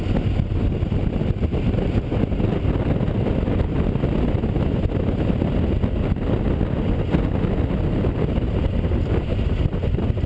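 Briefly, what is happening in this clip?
Yamaha XT1200Z Super Ténéré's parallel-twin engine running at cruising speed, mixed with wind noise, as a steady low rumble. It is heard through a GoPro housing with an open back door, which lets the wind and engine in unmuffled.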